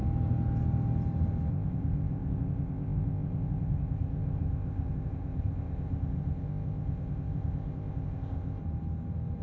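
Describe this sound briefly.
Cabin noise of an Airbus A330-900neo in its climb after takeoff.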